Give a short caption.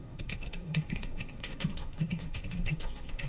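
Typing on a computer keyboard.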